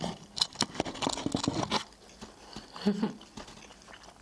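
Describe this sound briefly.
Chewing and biting into chicken nuggets.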